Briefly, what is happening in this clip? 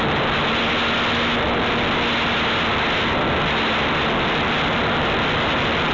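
Model Wilga aircraft's motor and propeller running steadily, heard from a camera on board and half buried in loud wind rush.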